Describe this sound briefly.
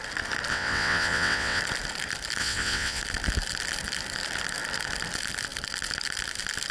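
Skis sliding and scraping over packed snow while skiing downhill, a continuous crackling hiss.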